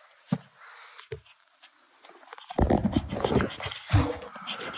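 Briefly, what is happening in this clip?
Felt tip of a POSCA paint marker rubbing and scratching on paper as a shape is filled in with black, with scattered light taps.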